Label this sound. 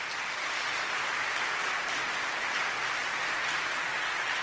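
applause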